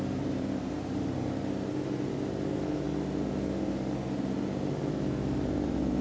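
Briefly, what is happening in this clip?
A steady low drone of several held tones that slowly swells.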